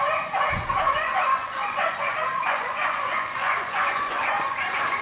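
A pack of beagles baying, several hounds giving tongue at once in a steady run of overlapping calls.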